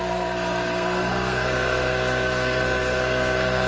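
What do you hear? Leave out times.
Small two-stroke engine running under load on a hydraulic-pump dyno.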